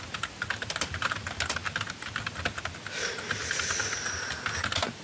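Typing on a computer keyboard: a fast, uneven run of keystrokes that stops about four and a half seconds in.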